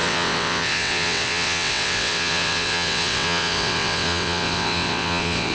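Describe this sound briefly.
F-22 Raptor's twin Pratt & Whitney F119 turbofans running at taxi power: a steady, loud jet rush with a high whine that drifts slightly in pitch.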